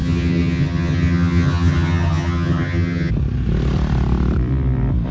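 Off-road motorcycle engine revving, its pitch rising and falling as the throttle is worked.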